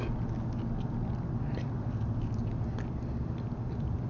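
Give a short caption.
Close-miked chewing and wet mouth sounds of a person eating cheesecake, with scattered small clicks and smacks.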